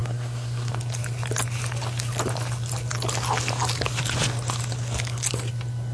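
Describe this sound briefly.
A miniature schnauzer and a West Highland white terrier chewing and biting pieces of soft cooked dog-food donut.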